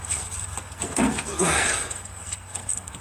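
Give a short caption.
Sharp clicks and short bouts of scraping as the stainless steel retaining clip is worked off the fuel filter's line fitting under a Ford E-350 van.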